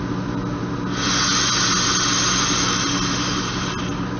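A long draw on a Troll V2 rebuildable dripping atomizer fired in temperature control: a hiss of air and vapour pulled through its airflow, starting about a second in and fading away over some three seconds. A short click near the end.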